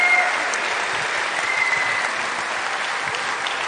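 Large audience applauding: dense, steady clapping.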